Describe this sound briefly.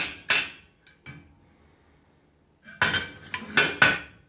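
Blacksmith's hand hammer striking tooling held against a red-hot 4140 steel axe head on a steel swage block.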